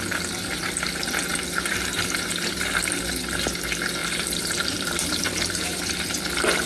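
Butter and a little oil sizzling and bubbling in a saucepan as sticks of butter melt, with small crackles throughout.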